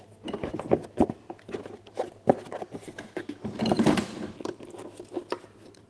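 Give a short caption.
Handling noise of plastic gear: irregular clicks, knocks and rustling as black plastic battery boxes are fitted on a hand truck and a strap is worked around them.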